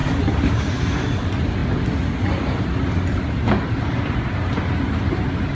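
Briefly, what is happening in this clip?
Montgomery escalator running: a steady low mechanical rumble from the moving steps and drive, with a few short sharp clicks.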